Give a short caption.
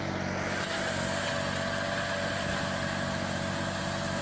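Green Climber LV600 remote-controlled slope mower running steadily under load, its engine and forestry mulcher head shredding dense brush.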